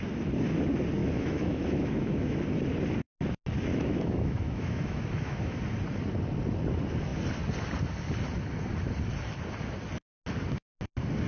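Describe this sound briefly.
Heavy wind buffeting the microphone at the bow of a sailboat under way, with water rushing past the hull.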